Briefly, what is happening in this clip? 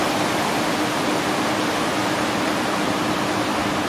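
Electric articulated bus charging from an overhead pantograph charger: a steady rushing noise with a faint steady low hum.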